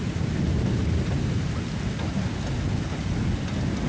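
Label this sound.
thunder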